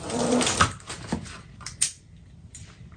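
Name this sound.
whistling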